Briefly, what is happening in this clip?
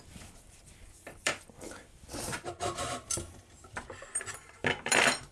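Workshop handling noises: a stepper motor in its printed plastic mount and other small parts being moved and set down against aluminium extrusion on a workbench.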